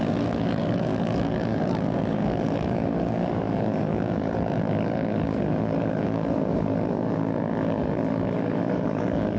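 Small 6–7 hp single-cylinder engine of a ketinting racing longtail boat running flat out, a loud, steady buzzing drone as the boat planes across the river.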